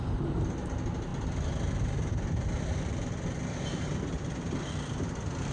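Low, gusty rumble of wind on the phone's microphone, with a sharp click near the end.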